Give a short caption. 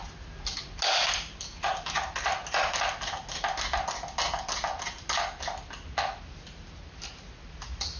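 Cordless rotary tool: small clicks and rattles as a bit is fitted.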